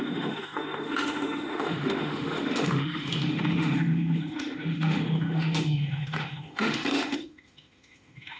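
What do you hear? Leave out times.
A pot of coconut-milk vegetable soup (sayur lodeh) heating back up to the boil, its broth bubbling. A metal ladle clinks sharply against the pot a few times.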